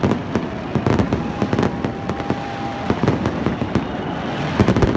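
Aerial fireworks going off in a rapid, irregular string of bangs and pops, thickest about four and a half seconds in, over a steady background din.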